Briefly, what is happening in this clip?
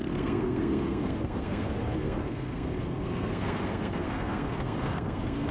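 Yamaha YZ450FX dirt bike's single-cylinder four-stroke engine under hard riding, revving up and down again and again.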